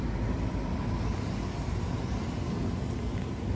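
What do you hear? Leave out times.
Steady cabin noise of a Toyota car driving at highway speed on a wet road: engine drone and tyre hiss on the wet surface, with a few faint ticks.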